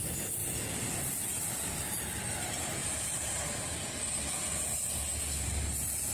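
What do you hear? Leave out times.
Freight cars rolling past at trackside: a steady heavy rumble of steel wheels on rail, with the rhythmic clatter of wheels over rail joints.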